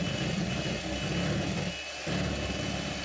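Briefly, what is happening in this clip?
Presto SaladShooter electric hand mixer running steadily with a high motor whine, its beaters whipping egg whites into stiff meringue.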